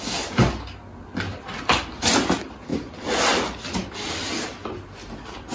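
Large cardboard box being opened: the lid lifted off and the cardboard flaps rubbing and scraping, with a thump about half a second in and several shorter scrapes and knocks after it.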